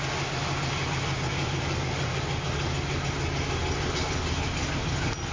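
1967 Oldsmobile Delmont 88's 425 cubic inch V8 idling steadily, still warming up after a cold start.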